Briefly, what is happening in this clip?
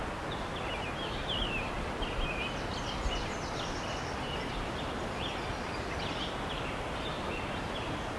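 Forest ambience: small birds chirping and trilling in many short calls over a faint steady hiss.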